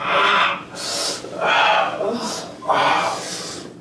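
A person breathing hard: about five loud, ragged breaths in and out in quick succession, each a noisy rush of air.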